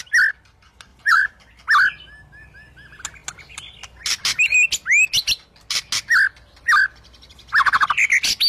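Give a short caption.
White-rumped shama (murai batu) singing.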